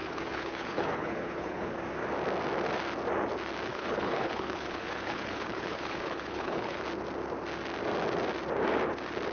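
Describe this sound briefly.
Wind rushing over the microphone while riding, over the steady running of a Suzuki SV650's V-twin engine at a cruise.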